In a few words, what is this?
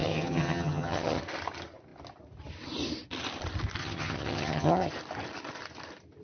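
plastic packaging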